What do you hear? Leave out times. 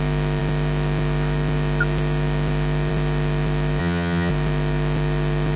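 Steady electrical hum with hiss, a stack of even low tones that never changes, as carried on a nest webcam's audio line. About ten very short, faint high chirps are scattered through it.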